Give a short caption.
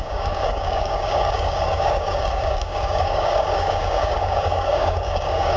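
Steady wind rush and road rumble picked up by a handlebar-mounted camera on a road bike riding along a paved road, a constant low rumble with a mid-pitched hum over it.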